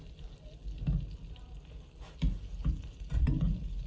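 A whole white crappie frying in melted butter in a metal skillet, with a steady sizzle. A metal spoon bastes it, scraping and knocking in the pan several times.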